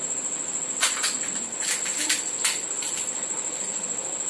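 Crisp cracks and crunches of hollow fried fuchka (panipuri) shells being broken open and bitten: a handful of sharp crackles from about one to nearly three seconds in. A steady high-pitched whine runs underneath.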